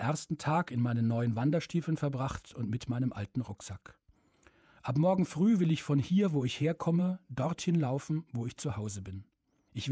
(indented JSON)
{
  "title": "regnitzlosau - gruener baum",
  "date": "2009-08-18 17:27:00",
  "description": "Produktion: Deutschlandradio Kultur/Norddeutscher Rundfunk 2009",
  "latitude": "50.30",
  "longitude": "12.05",
  "altitude": "515",
  "timezone": "Europe/Berlin"
}